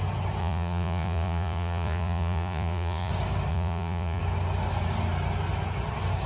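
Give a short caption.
The 1988 GMC Kodiak grapple truck's engine running at a steady speed, driving the hydraulic knuckleboom loader as it handles logs.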